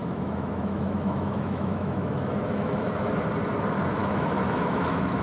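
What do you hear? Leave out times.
Street traffic passing close by: engines and tyre noise swell as vehicles go past, among them a pickup towing an open utility trailer and a sedan.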